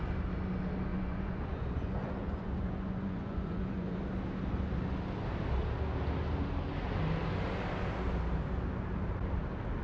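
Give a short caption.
Car driving through city traffic.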